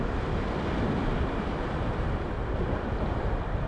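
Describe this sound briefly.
River water rushing steadily around a raft, with wind buffeting the microphone.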